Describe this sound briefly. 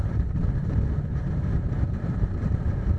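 Car cruising at highway speed: a steady drone of engine and tyre noise with a low hum that swells slightly now and then.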